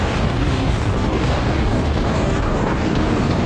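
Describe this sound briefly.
Suzuki SV650's 645 cc V-twin engine under way.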